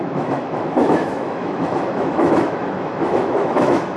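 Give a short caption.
JR West 201 series electric train running between stations, heard from inside the car.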